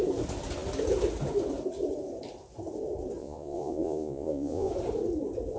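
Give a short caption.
A flock of Alföldi-Körösi tumbler pigeons cooing, many low, wavering coos overlapping without a break.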